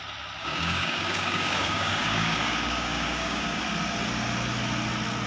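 Massey Ferguson 375 tractor's diesel engine running, getting louder about half a second in as the tractor moves close past and holding a steady hum.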